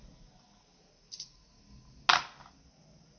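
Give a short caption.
Small metal coins clicking as they are set down one by one on a hardcover notebook and jostled in a palm.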